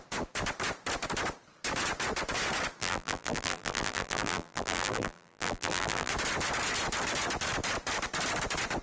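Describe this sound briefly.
A string of 3000 firecrackers going off in a dense, rapid crackle of sharp bangs.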